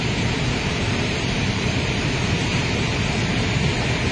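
A swollen, muddy river in flood rushing steadily: an even, unbroken noise of fast floodwater.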